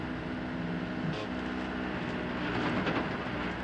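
A crane's engine running steadily as it hoists a car, a low, even mechanical drone.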